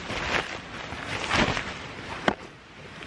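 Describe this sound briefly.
Rustling of a Therm-a-Rest NeoAir XTherm sleeping pad's fabric as it is unrolled and flapped out flat, in irregular bursts.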